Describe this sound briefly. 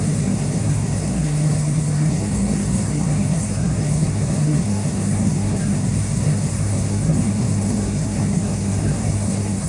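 A steady low mechanical hum, even and unchanging throughout.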